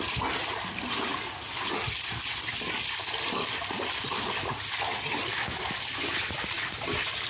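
Water splashing as a dog wades and thrashes through shallow pool water, with a garden hose in her mouth spraying water.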